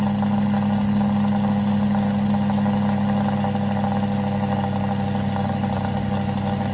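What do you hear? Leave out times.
Aston Martin Vantage's 4.3-litre naturally aspirated V8 with its stock exhaust starting up: brief cranking.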